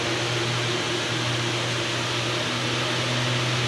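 Steady low hum with an even hiss of background room noise; no distinct event stands out.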